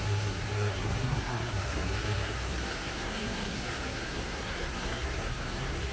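The HSBC Rain Vortex indoor waterfall pouring steadily: a constant rush of falling water, with a murmur of crowd voices beneath it.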